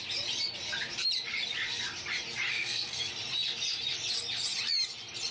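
Caged parrots squawking and chirping, many short shrill calls overlapping, over a steady low hum.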